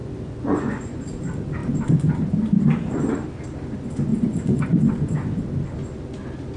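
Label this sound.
dog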